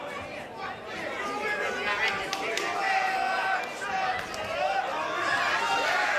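Spectators' voices in a crowded boxing hall, many people talking and calling out at once in a steady murmur.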